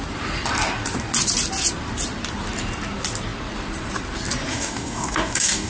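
Soft rustling of a fabric-and-elastic belt being unfolded by hand, with a few sharp clicks and scrapes, the sharpest about a second in and another pair near the end.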